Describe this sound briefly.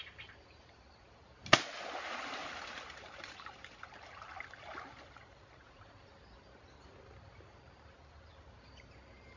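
River water splashing and sloshing in irregular surges as a man wades and thrusts a long wooden spear into it, against the steady sound of the stream.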